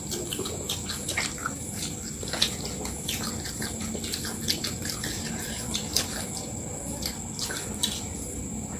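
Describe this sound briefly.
Two children eating with their hands: faint chewing and lip smacks, heard as many small irregular clicks.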